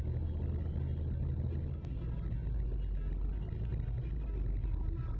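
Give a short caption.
Car driving along a street, heard from inside the cabin: a steady low rumble of engine and tyres.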